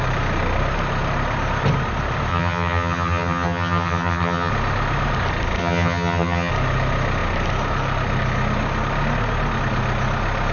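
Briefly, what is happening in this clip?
Tractor engine running steadily while it powers a front loader digging and lifting manure.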